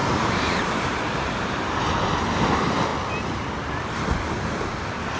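Small waves breaking and washing up a sand-and-shingle beach, a steady rush of surf, with some wind on the microphone.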